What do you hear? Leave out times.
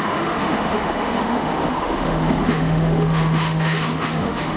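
Class 170 Turbostar diesel multiple unit passing close by at low speed.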